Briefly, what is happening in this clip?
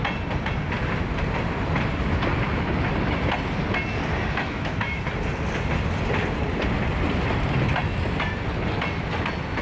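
Freight train rolling past close by: steel wheels clicking over rail joints over a continuous rumble, with a few brief metallic ringing tones.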